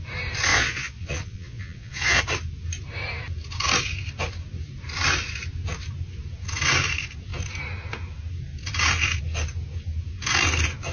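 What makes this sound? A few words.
hair cutting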